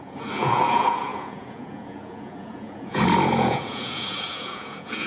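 A sleeper snoring erratically, with loud irregular snorts and gasping breaths: one about half a second in, a sudden loud one about two and a half seconds in, and a shorter one near the end. The erratic pattern is the sign of obstructive sleep apnea, here hypopneas, rather than a normal steady snore.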